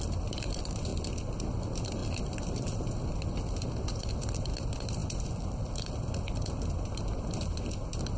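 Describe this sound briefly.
Wood fire crackling: irregular pops and snaps over a steady low rumble of the flames.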